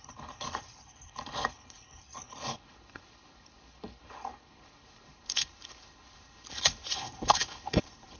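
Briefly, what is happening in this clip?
Food preparation on a wooden cutting board: a knife knocking and tapping on the board, chopped onion scraped off the board into a ceramic bowl, and garlic cloves crushed and peeled with the knife.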